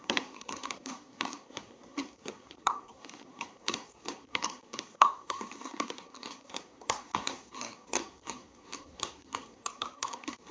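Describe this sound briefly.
Chalk being bitten and chewed close to the microphone.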